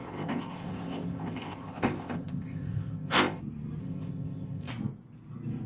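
Four sharp knocks from steel universal joints and steel tubing being handled on a steel welding table. The loudest knock comes about halfway through, over a steady low hum.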